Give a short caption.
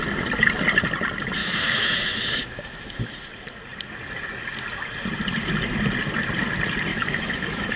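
Scuba diver breathing through an open-circuit regulator underwater.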